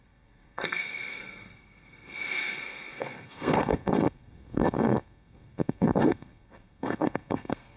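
A man's loud breaths, sniffs and snorts, mixed with deep, irregular bumps and rubbing as the phone is handled close to its microphone. It begins after about a second of silence.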